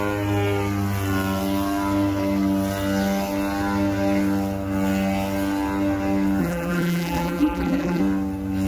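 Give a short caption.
Engine of a radio-controlled model airplane in flight.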